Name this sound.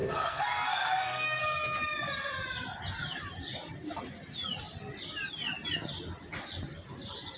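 rooster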